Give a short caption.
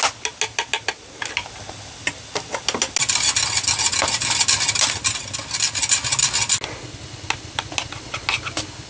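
Dishes and utensils clinking and knocking during food preparation.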